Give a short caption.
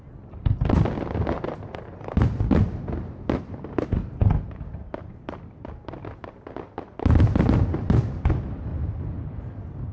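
Aerial fireworks display: shells bursting in sharp bangs, coming in irregular volleys with short lulls between them.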